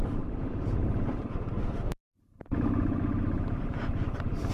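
Motorcycle engine running under way on a rough off-road track. The sound cuts out completely for about half a second a little after two seconds in, then carries on.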